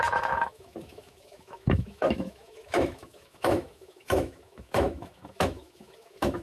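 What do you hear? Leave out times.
Machete blades chopping and splitting green bamboo poles.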